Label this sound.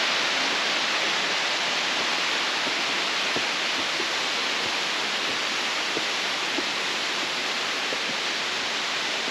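waterfall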